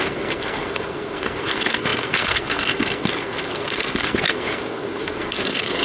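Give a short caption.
Scrubbing a circuit board clean of flux with isopropyl alcohol: irregular scratchy rubbing strokes with a couple of sharp clicks.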